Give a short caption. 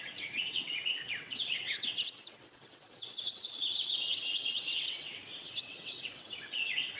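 Birds chirping and singing: many quick, rising and falling calls in rapid runs.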